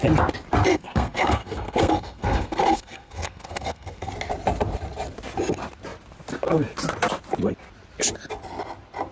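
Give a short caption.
A bevel-edged chisel paring the angled shoulder of a hardwood door rail by hand: a run of short, irregular scraping cuts into the wood.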